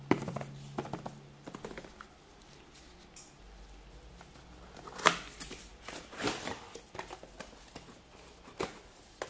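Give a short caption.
Cardboard toy box handled and opened by gloved hands, with the plastic push-game toy taken out.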